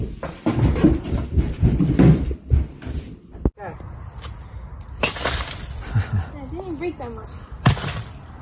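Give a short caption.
Indistinct people's voices.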